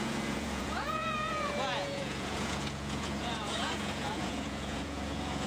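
Small ride train's engine running at a steady hum, with a person's drawn-out cry that rises, holds and falls about a second in.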